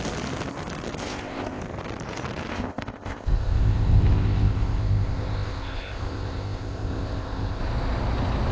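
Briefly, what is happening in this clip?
A motorcycle's engine heard through the rider's helmet camera.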